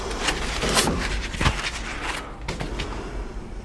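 Foam packing pieces being handled and pulled out of a laser engraver's cabinet: faint rubbing and scraping with a few light knocks, quieter in the second half.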